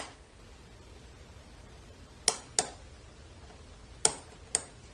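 Five sharp, isolated metallic clicks from a lock pick and tension wrench working in the keyway of a Western Electric 30C lock: one, then two close pairs.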